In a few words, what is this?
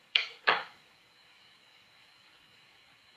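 spoon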